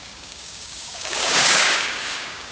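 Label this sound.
sea waves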